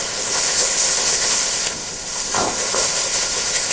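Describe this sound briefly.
Rice and shredded vegetables sizzling in hot oil in a pot while being stir-fried with a spoon. The spoon scrapes and knocks against the pot now and then over a steady frying hiss.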